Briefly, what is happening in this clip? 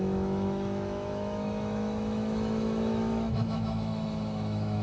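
Honda Integra DC2's four-cylinder engine heard from inside the cabin, pulling up through the revs.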